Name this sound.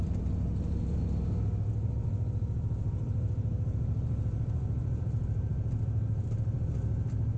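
locomotive engine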